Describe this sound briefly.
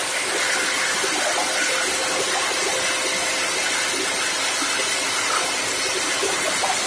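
Plastic scrap grinder running steadily while PET bottles are fed into its hopper and cut up: a constant hum under a dense, irregular crackle of plastic being chopped.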